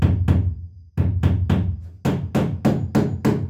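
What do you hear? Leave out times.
Hammer blows at the stern of an upturned boat hull built from blue plastic drums on a wooden frame, fastening the stern in place.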